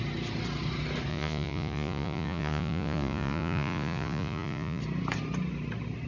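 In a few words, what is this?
scooter bodywork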